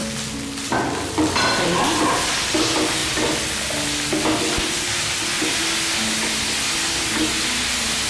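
Sliced onions, green chillies and tomato sizzling in hot oil in a non-stick wok as they are stirred with a wooden spatula. The sizzle swells to a steady, loud hiss a little under one and a half seconds in.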